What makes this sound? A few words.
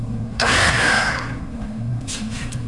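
hydraulic pump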